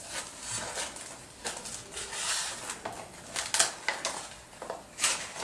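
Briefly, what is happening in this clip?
A foam packing insert rubbing and scraping against a FIMI X8 Mini drone's body as the drone is pried out of it by hand, in irregular short scrapes and rustles.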